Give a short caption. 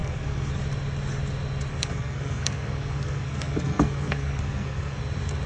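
A Creality Ender 3 3D printer running with a steady low hum.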